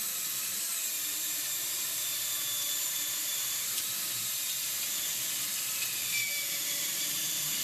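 Corded electric chainsaw running steadily at full speed while cutting through a log, a high whine over the noise of the chain chewing wood.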